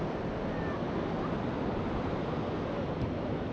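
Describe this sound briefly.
Sea surf washing onto the beach: a steady rushing noise, with wind gusting on the microphone.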